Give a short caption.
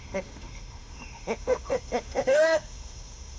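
Chickens clucking in repeated short runs of rapid notes.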